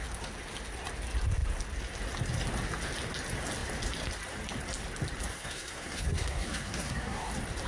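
Light rain pattering in many small drops, over low rumbles that swell about one and a half seconds in and again near six seconds.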